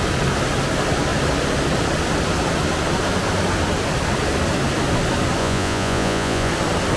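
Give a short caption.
A fast mountain creek rushing and splashing over rocks in small whitewater cascades.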